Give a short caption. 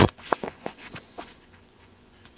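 Sneakers stomping and stepping on carpet: scattered soft thuds.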